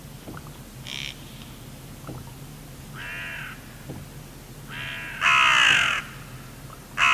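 Ravens calling: a few quieter harsh croaks, then two loud croaks about two seconds apart near the end.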